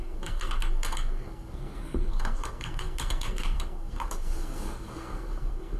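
Typing on a computer keyboard: two short runs of keystroke clicks with a pause of about a second between them.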